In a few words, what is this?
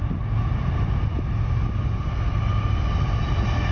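freight train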